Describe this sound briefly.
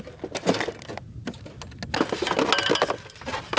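Metal clatter of drone parts and aluminium transport cases being handled and packed: irregular clicks and knocks in clusters, some with a brief metallic ring.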